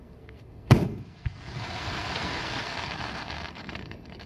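Aerial fireworks shells bursting: two sharp bangs about three and a half seconds apart. Between them is a steady hiss lasting about two and a half seconds, with a few crackles near its end.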